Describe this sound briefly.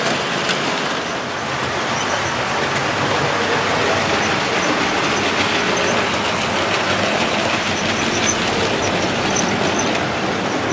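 Model railway trains running on the layout track: a steady rumble of small wheels and motors.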